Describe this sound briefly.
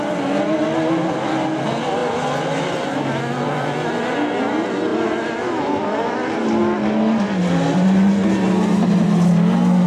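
Several autocross buggy engines racing together on a dirt track, their pitch rising and falling as they rev through gears and corners.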